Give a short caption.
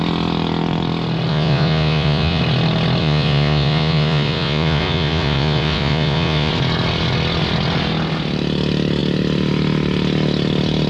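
Power hammering tool, a needle gun or chisel-bit hammer, chipping rust off a steel boat's deck plating.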